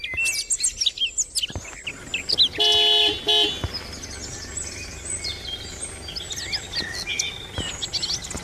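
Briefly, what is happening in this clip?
Birds chirping over a regular tapping of footsteps.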